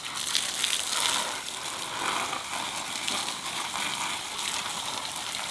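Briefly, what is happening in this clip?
Water from a garden hose spraying and splashing onto harvested vegetables in a plastic basket and a metal wheelbarrow.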